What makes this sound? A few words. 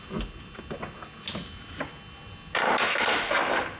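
cordless drill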